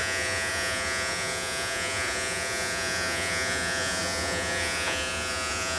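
Electric dog-grooming clippers running with a steady, even hum, cutting a goldendoodle's coat short against the grain behind the elbow.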